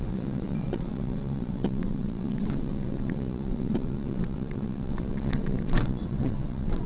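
Steady low rumble of a moving vehicle, with light clicks and taps scattered through it; the loudest click comes about six seconds in.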